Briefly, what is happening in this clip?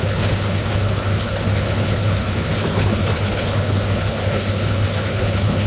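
Goat liver pieces frying in a spiced onion masala in a stainless steel kadai.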